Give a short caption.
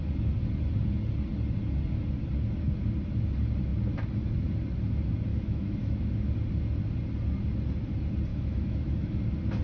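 Steady low rumble and hum inside the cabin of a Boeing 777-300ER on the ground, its GE90 engines at idle, with a couple of faint clicks.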